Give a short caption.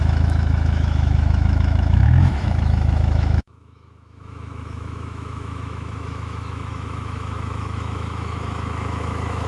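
Hyundai Terracan SUV's engine running at low speed off-road, with five short revs as it crawls over rough ground.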